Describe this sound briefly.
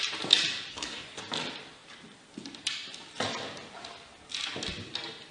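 Thin stick legs of a walking kinetic sculpture tapping and scraping on a wooden parquet floor: a string of irregular light knocks, about eight in all, each with a short ring in the room.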